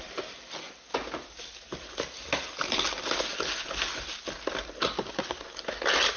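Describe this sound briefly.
Foil-wrapped trading card packs and their cardboard hobby boxes being handled: packs crinkle and rustle in irregular spurts as they are pulled out of the opened boxes and stacked, with a few short taps and clicks.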